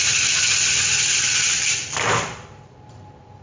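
A handful of divination pieces shaken in cupped hands, a steady rattle for about two seconds, then cast down onto a cloth-covered table about two seconds in with one dull clatter. A few faint clicks follow as the pieces are handled.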